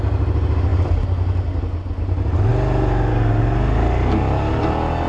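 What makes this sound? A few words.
motorcycle engine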